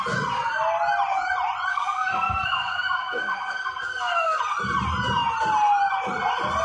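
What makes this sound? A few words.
siren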